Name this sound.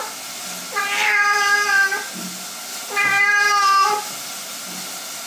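cat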